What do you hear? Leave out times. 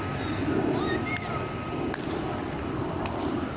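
Steady roar of a twin-engine jet airliner flying past at altitude, swelling and easing slowly.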